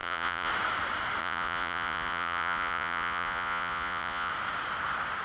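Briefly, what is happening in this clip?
Steady rushing noise of a bicycle rolling along a paved path: wind on the microphone mixed with tyre noise, even and unbroken.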